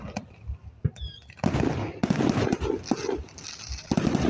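Aerial firework shells bursting overhead: a few sharp bangs, then two dense runs of rapid crackling reports, one about one and a half seconds in and another about three and a half seconds in.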